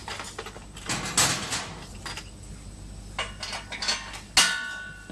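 Metal tools and bolts knocking and clinking against the steel frame of a roller heat transfer press during assembly, with a scrape about a second in. Near the end comes one loud, sharp metal clink that rings briefly.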